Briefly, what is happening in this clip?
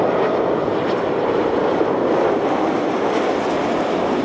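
Loud, steady jet noise from the Airbus A380-841's four Rolls-Royce Trent 970 turbofans as the airliner flies low past on its landing approach with the gear down.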